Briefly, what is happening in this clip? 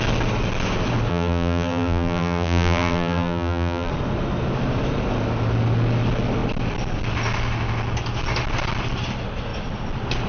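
Mercedes-Benz Citaro C2 city bus idling at a standstill with a steady engine hum.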